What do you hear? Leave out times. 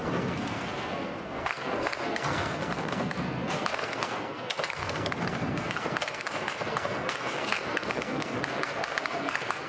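Sustained heavy gunfire from machine guns and rifles in urban combat.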